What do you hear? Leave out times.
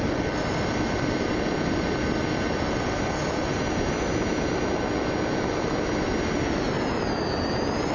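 Onboard sound of a radio-controlled model plane in flight: a steady whine from its motor and propeller over loud wind rush.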